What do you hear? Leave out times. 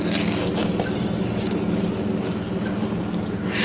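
Snowmobile with its engine running and the repaired rubber track spinning freely, a steady mechanical hum; the track runs smoothly, held with glue, bolts and pop rivets.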